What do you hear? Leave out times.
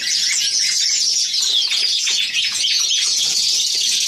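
Caged songbirds, a nightingale among them, twittering and singing without a break in a dense, high-pitched chorus.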